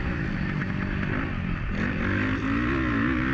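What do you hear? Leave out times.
A 250 four-stroke motocross bike's engine at race pace, heard from on board, its pitch climbing and dropping over and over with throttle and gear changes.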